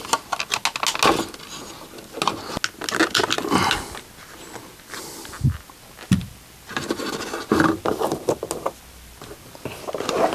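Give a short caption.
Hard plastic trim of a Mercedes door card being pried apart with a plastic trim tool: retaining clips snapping loose among scraping and rattling of the panels, in a run of sharp clicks with scraping and rustling between them.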